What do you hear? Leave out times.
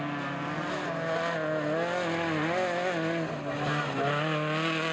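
Autocross race car engines revving hard on a dirt track, their pitch repeatedly climbing and dropping as the cars accelerate, shift and lift off through the corners.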